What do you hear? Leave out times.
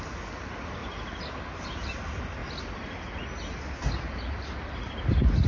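Small birds chirping over a steady low outdoor rumble.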